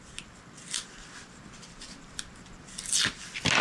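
Hands handling a cardstock paper template on a cutting mat: a few faint ticks and rustles, then two louder, brief rustles of paper near the end.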